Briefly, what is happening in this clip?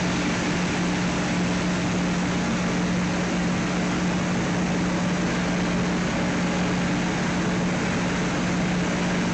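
Plastic film washing and recycling line running: electric-motor-driven conveyors, washers and crusher making a steady, loud machine noise with a constant hum.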